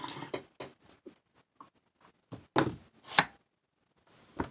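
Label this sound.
bong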